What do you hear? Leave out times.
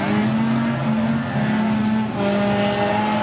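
Several banger-racing cars' engines running hard at once, their pitches shifting up and down as the drivers accelerate and lift off.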